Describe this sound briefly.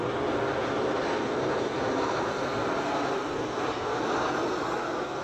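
Boeing 737 twin-jet airliner passing low overhead.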